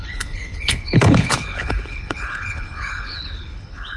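A few sharp clicks and a loud dull thunk about a second in, then crows cawing several times.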